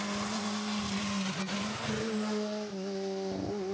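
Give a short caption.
Škoda Fabia S2000 rally car's engine at high revs on a test stage, rising in pitch and dropping back at gear changes as the car approaches and passes.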